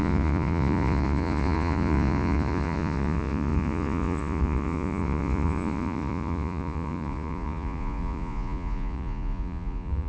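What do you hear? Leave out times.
Irizar-bodied intercity coach driving past close by.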